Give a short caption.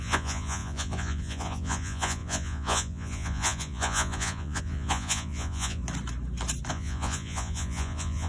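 A deck of tarot cards handled one by one, with a continual patter of soft card clicks, slides and scrapes as each card is flicked across and the non-playing cards are pulled out of the deck. A steady low hum runs underneath.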